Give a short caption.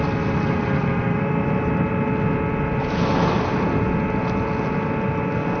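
FPV quadcopter drone's motors and propellers humming steadily in a held, multi-tone whine that barely changes pitch.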